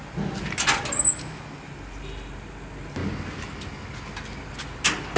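Corrugated sheet-metal gate being unlatched and pulled open, with metallic clanks and rattles about half a second in and again, loudest, near the end.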